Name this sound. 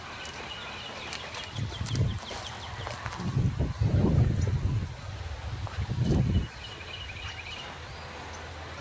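handling noise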